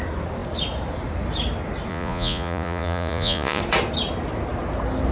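A bird calling with short falling chirps about once every second, and two sharp knocks in quick succession a little past halfway.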